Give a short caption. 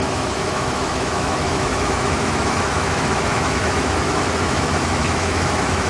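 Sand-making plant machinery running steadily, belt conveyors turning with the plant's crushing and washing machines. The noise holds an even level throughout, with several steady hum tones.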